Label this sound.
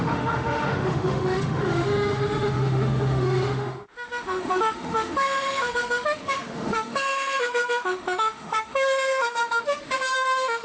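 bus horn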